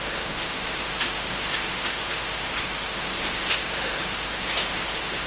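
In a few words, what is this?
clicks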